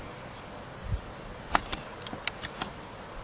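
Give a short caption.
Insects chirping in a steady, pulsing high trill.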